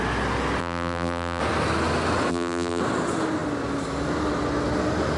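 Street traffic noise dominated by a heavy truck's diesel engine running close by at low revs, its note wavering slightly as it moves.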